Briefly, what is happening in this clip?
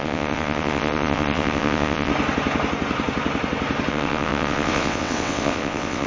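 Engine of a circular saw machine running steadily at an even speed.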